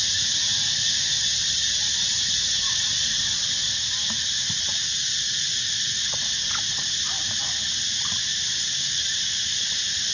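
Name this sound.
insects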